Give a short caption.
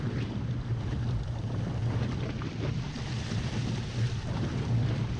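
Wind buffeting the microphone with a steady low rumble, over water rushing and splashing against the hulls of a small Hobie Cat Bravo catamaran under sail in choppy water.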